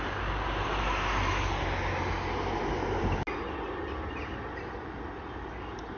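Steady city street traffic: a continuous rumble of passing vehicles. It drops abruptly to a slightly quieter level about halfway through.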